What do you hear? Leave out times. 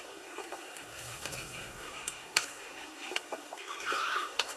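Kitchen knife chopping red chillies on a chopping board in scattered single strokes.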